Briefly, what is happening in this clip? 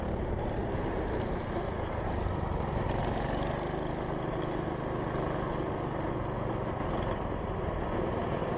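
Small single-cylinder petrol engines of a go-kart and mini bike running on the move, the engine note shifting up and down in pitch with the throttle.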